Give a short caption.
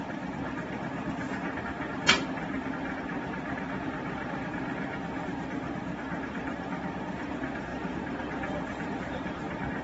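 Bendix 7148 washing machine running its main wash, a faint steady motor hum with a handful of short, sharp clicks at irregular intervals.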